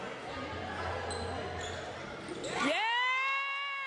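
Spectators chatter in an echoing school gym during a basketball game, with a few short shoe squeaks on the court. About three seconds in, a loud drawn-out shout from the stands rises in pitch, holds, and then begins to fall.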